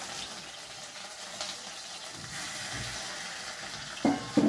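Whole pomfret frying in hot oil in a kadai, sizzling steadily just after being slid into the pan. Near the end a short pitched sound rises above the sizzle.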